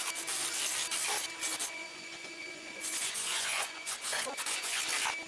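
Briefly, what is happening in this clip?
Electric chipping hammer chiselling ceramic tile and thinset off a floor, tile cracking and scraping under the bit, starting and stopping in short runs, over a shop vacuum running steadily.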